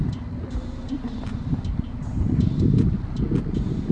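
Wind rumbling on the microphone of a camera carried outdoors, swelling louder for a second or so about two and a half seconds in, with a few light scattered clicks.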